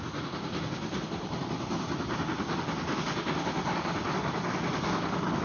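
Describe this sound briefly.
NCB 'Austerity' 0-6-0 tank steam locomotive working a train of coaches past, its exhaust and the running of the train growing steadily louder.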